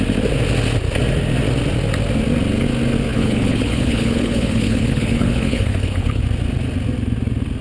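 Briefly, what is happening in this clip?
Quad bike engine running under way, heard from the rider's seat, its revs rising and falling as the throttle changes, with the tyres churning through mud.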